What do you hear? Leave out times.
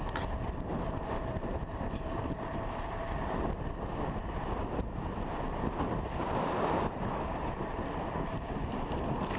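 Bicycle ridden along a paved road: a steady rush of wind and tyre noise on a chest-mounted action camera's microphone, with a faint steady hum that comes and goes.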